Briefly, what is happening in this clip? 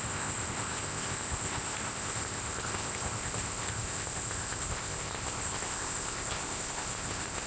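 Insects trilling steadily in one unbroken high-pitched drone over an even background hiss.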